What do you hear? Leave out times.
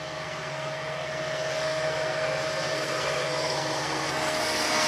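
Sounder commuter train's diesel locomotive approaching at very slow speed, its engine running with a low steady hum and a held tone, growing steadily louder as it nears.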